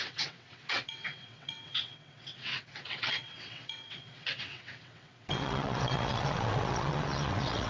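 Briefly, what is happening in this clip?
Someone chewing a crunchy snack, with a string of short, sharp crunches.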